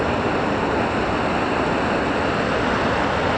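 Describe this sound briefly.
Waterfall running full, a steady rush of falling water with no breaks.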